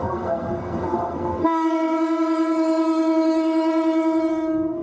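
Diesel locomotive horn sounding one long, steady single-note blast of about three seconds, starting a little under one and a half seconds in.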